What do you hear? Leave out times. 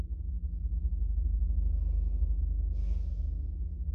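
1965 Fiam traction elevator running: a steady low rumble and hum.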